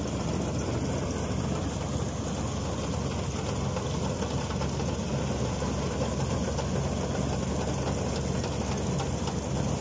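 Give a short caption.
Preet 949 crawler combine harvester working in paddy: its four-cylinder Tata diesel engine and the machinery run as a steady drone, under load while cutting.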